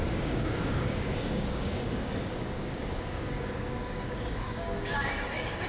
Trankgasse, Köln, Duitsland - Köln Hauptbahnhof
Binaural recording of general atmosphere at the platforms.